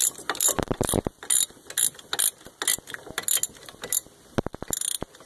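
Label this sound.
ratchet wrench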